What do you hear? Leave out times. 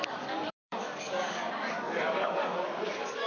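Many people talking at once, a crowd's overlapping chatter.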